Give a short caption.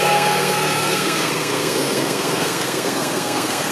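A motor vehicle passing by.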